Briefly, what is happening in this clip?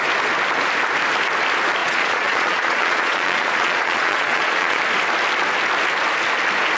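A large audience applauding steadily, one long unbroken round of clapping.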